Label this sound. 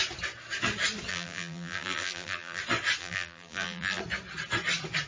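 dog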